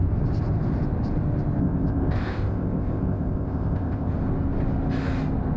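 Volvo B7RLE single-deck bus heard from inside while under way: its six-cylinder diesel engine runs with a steady low drone and a faint steady tone. Two short hisses of air come about two and four and a half seconds in.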